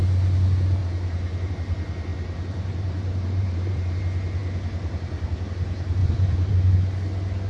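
Low, steady engine rumble from an idling vehicle, swelling briefly about half a second in and again near the end.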